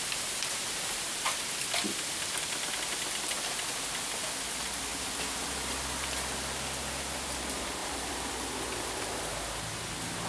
種瓜路, 桃米里, 埔里鎮 - In the bamboo forest edge
In the bamboo forest edge
Zoom H2n MS+XY